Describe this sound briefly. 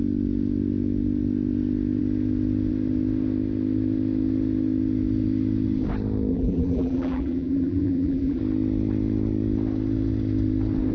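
Regulmoto Seven Medalist 150E pit bike's single-cylinder four-stroke engine running steadily at cruising speed while riding on gravel, with a few clattering knocks.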